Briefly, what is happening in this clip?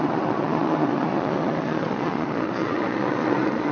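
Steady road and engine noise inside a car's cabin as it cruises along a highway, an even hum with no breaks.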